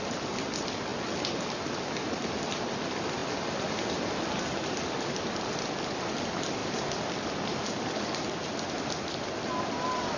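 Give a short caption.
Steady hiss of heavy rain mixed with the rush of a flooded, swollen stream, with scattered sharp drop ticks.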